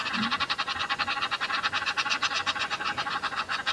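Frogs calling at a dam: a rapid, even pulsed chorus of about a dozen pulses a second, going on without a break.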